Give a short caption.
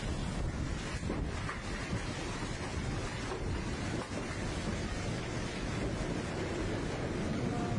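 Storm wind and heavy rain: a loud, steady rush of noise with gusts buffeting the microphone.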